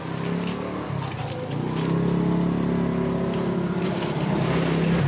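A vehicle engine running nearby with a steady hum, growing louder to a peak about five seconds in and then easing off.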